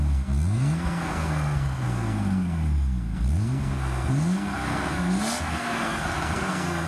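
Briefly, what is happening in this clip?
BMW E36 325i's 2.5-litre straight-six revved repeatedly while standing still, the engine note climbing and falling with each blip, a few times held high before dropping back. It breathes through the stock exhaust with catalytic converters and an aftermarket replacement rear muffler.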